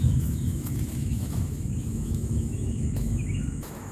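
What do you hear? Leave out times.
Forest ambience.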